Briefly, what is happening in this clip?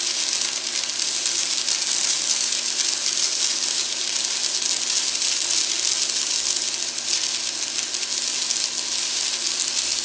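Stick-welding arc from a 3/32-inch 7014 electrode on a Forney Easy Weld 140 MP inverter welder.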